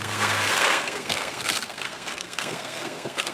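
Trading cards and their packaging being handled: a loud rustling scrape in the first second that fades away, with a few light taps and clicks.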